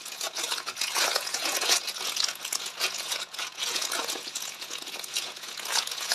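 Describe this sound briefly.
Packaging crinkling and rustling in irregular handfuls as a diamond painting kit is worked out of its long sleeve, with small crackles and an occasional tearing sound.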